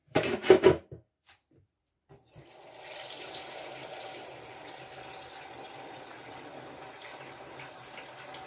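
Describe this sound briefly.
Water at a stainless-steel kitchen sink.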